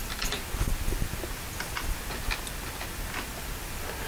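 Light, irregular clicking of computer keys, about a dozen short clicks spread over the few seconds, over a faint hiss.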